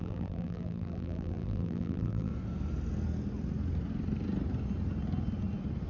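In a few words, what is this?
motorcycle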